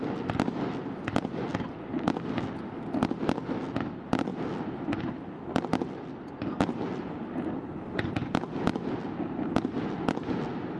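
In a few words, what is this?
fireworks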